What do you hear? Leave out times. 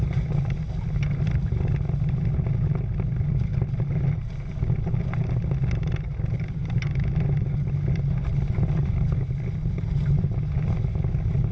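Wind buffeting the GoPro and water rushing and splashing past the hulls of a Prindle 16 catamaran under sail: a steady deep rumble with the hiss of spray.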